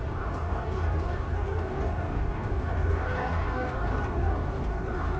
Slava Metreveli St, T'bilisi, Georgia - Rugby at Tbilisi Dinamo Stadium
Georgia national rugby team is winning Europe Championship 2022. It is raining and drizzling.
External perspective of the stadium.
IRT Cross, AE5100, Zoom F6.